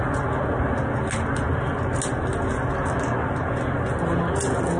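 Small paper wrapper being handled and crinkled, with three sharp little clicks, over a steady low background hum.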